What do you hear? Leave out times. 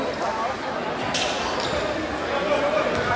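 Gym crowd chattering while a basketball is dribbled on a hardwood court.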